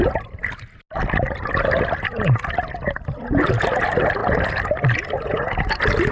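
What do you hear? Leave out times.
Water gurgling and sloshing around a submerged camera, a continuous wash crowded with short bubbly pops.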